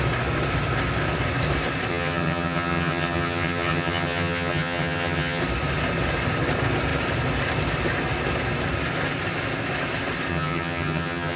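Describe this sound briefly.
Steady low mechanical hum, as of a motor or engine running, at an even level throughout.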